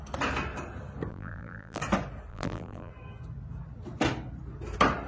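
Scattered light clicks and taps in a wire birdcage, about five in all, the sharpest about four and a half seconds in.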